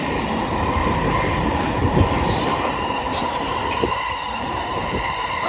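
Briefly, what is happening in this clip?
JR E231 series electric train passing through the station without stopping.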